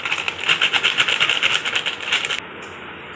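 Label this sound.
plastic packet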